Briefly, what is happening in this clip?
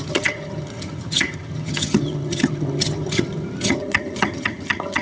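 Kitchen knife slicing thin pieces off a peeled bamboo shoot, each stroke ending in a sharp tap on a wooden cutting board.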